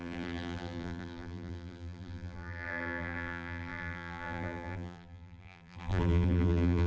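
Honda C90's small single-cylinder four-stroke engine labouring up a steep climb, with a wavering high whine in the middle. About five and a half seconds in, the sound jumps abruptly much louder and deeper as the engine strains in second gear.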